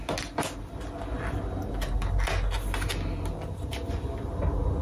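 Pocket-size oracle cards being handled and separated one from another, giving a scatter of faint clicks and snaps, the sharpest about two and a half seconds in. The cards are sticky and cling together as they are pulled apart.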